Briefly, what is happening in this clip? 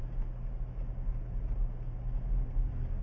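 Car interior noise while driving: a steady engine drone with tyre and road rumble, heard from inside the cabin.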